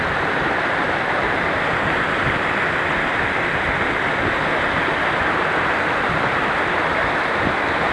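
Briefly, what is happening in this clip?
Mountain stream rushing steadily over rocks and a small cascade, a constant even roar of water.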